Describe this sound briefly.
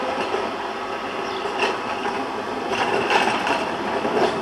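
Narrow-gauge open-top double-deck electric tram running toward the listener on its rails, its wheels rumbling and clicking over the track.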